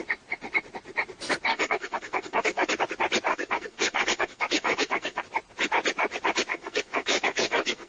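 A person breathing in quick, sharp, panting breaths, about five a second, with a brief pause about five and a half seconds in. This is a rapid 'wolf' regeneration breathing exercise.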